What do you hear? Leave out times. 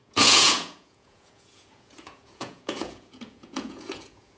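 Small electric grinder running in pulses while grinding dried chickpeas finer.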